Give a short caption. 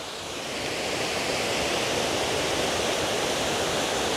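Water spilling down the stone steps of a step dam into a pool.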